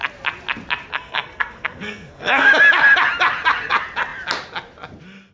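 A man laughing uproariously: a rapid string of short "ha" bursts, about six a second, then a louder, drawn-out howl of laughter about two seconds in that trails off and cuts out.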